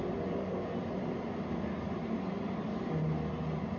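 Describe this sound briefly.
Steady low rumble of a car driving along a road, from a video installation's soundtrack playing in a gallery.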